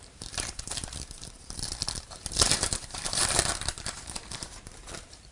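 A foil wrapper from a football card pack is torn open and crinkled by hand, in irregular crackling bursts that are loudest about halfway through.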